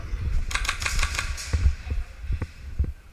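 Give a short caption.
Footsteps and gear bumps heard as dull thumps through a waterproof camera case.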